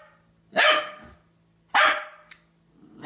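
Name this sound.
dog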